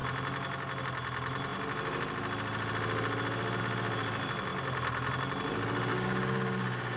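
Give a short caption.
Detroit Diesel 4-53T two-stroke turbocharged diesel running near idle, its revs swelling up and dropping back several times.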